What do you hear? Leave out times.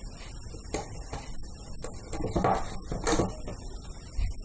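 Scattered light clicks and taps of rubber loom bands being stretched onto the plastic pins of a Rainbow Loom, at irregular moments, over a steady background hiss.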